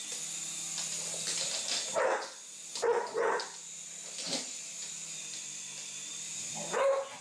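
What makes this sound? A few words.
dog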